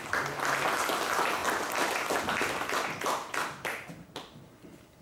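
Audience applauding. The clapping starts at once, holds strongly for about three seconds, then thins out and dies away about four to five seconds in.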